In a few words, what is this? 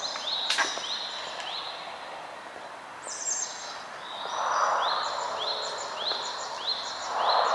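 bird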